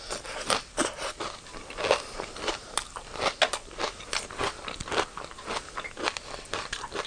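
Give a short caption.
Close-miked eating.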